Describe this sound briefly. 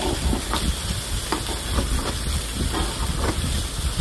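Pork belly (samgyeopsal) sizzling as it grills in a pan: a steady hiss with many small crackles and pops from the fat.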